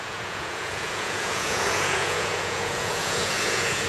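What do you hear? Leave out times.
Road traffic: two vehicles pass, each swelling up and fading.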